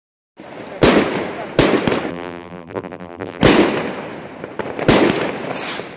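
Aerial fireworks bursting overhead, starting about half a second in: four loud bangs a second or two apart, with smaller pops and a steady crackle between them.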